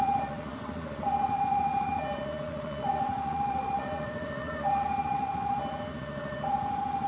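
Railway level-crossing warning alarm sounding its two-tone signal, a higher and a lower tone alternating, each held just under a second, the sign that a train is approaching and the barrier is down. A steady low rumble of traffic runs underneath.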